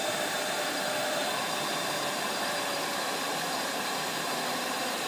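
Jingwei RC03 cutting machine running: a steady rushing drone from its 2.2 kW vacuum hold-down blower and milling spindle, with a faint high whine over it.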